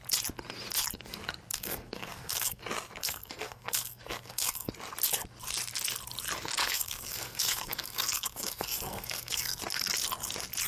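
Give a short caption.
A person chewing crunchy food close to the microphone: a long, dense run of crisp crackling crunches and bites.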